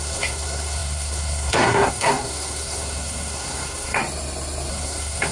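Kitchen utensils, a metal ladle and a wooden spoon, knocking against a non-stick frying pan of simmering ragù: two sharp knocks about one and a half seconds in, then a few light taps, over a steady hiss of boiling water and bubbling sauce.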